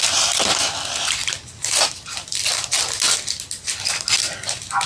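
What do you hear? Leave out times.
Clear plastic bag crinkling and crackling as it is worked open.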